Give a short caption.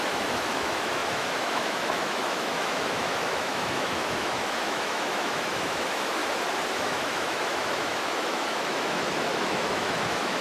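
Steady rush of flowing water, most likely a nearby waterfall.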